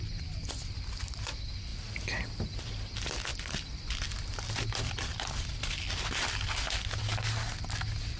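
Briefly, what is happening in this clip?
A foil-lined Pop Rocks candy packet being crinkled and torn open by hand: a long run of irregular crackles and sharp tearing rips.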